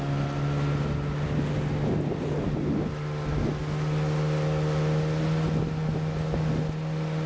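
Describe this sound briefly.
A small boat's outboard motor running at speed, with water rushing past the hull.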